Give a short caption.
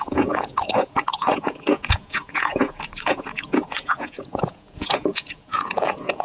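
Close-miked biting and chewing of a cream puff with a crumbly golden top. The chewing is full of sharp little crackles and comes in bouts with short pauses between them.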